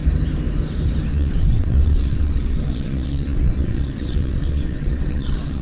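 Small birds chirping, many short high calls, over a low steady rumble of outdoor background noise.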